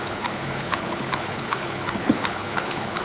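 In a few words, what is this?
glue gun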